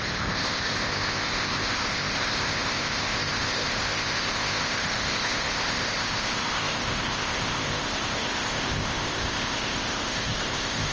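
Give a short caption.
Rushing water of a creek running fast over rocks below a small waterfall: a steady, unbroken noise.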